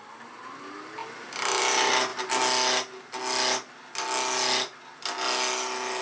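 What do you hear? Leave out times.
A wood lathe runs while a gouge cuts the corners off a square wooden blank spinning between centres, roughing it round.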